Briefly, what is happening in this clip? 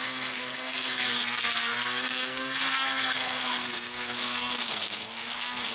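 Portable electric grass cutter's motor running with a steady whine, the pitch sagging briefly now and again as it takes load.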